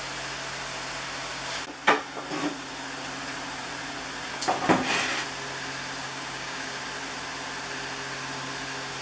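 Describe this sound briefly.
Steady machine hum with a few short knocks and clatters as wooden bread peels and dough are handled.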